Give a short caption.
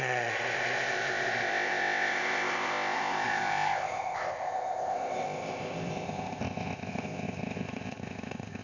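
Stihl 070 two-stroke chainsaw ripping a log lengthwise at full throttle.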